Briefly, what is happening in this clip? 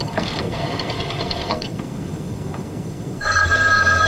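Old dial telephone's bell ringing in repeated bursts of rapid striking.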